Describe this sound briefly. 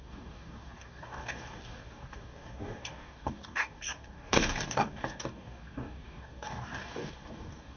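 Steady low hum of the charter boat's engine, with water sloshing against the hull and scattered clicks and knocks of rods and reels.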